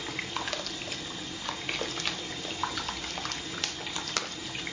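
Beer poured from a can into a pot of pork belly in braising liquid: a steady splashing pour with scattered small pops and ticks.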